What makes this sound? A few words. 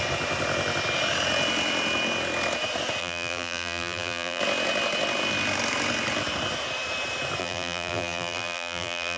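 hand mixer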